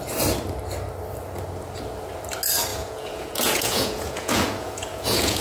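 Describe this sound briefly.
Scattered light clicks, taps and rustles of plates, a plastic rice paddle and food packaging being handled, over a faint steady hum.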